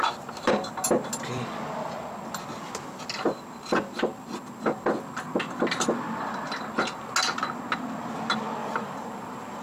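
Irregular sharp metal clinks and knocks of hand tools and bolts against a motor mount bracket and engine parts as the bracket is fitted. The louder knocks come about half a second in and again between three and a half and seven and a half seconds in, over a steady low background noise.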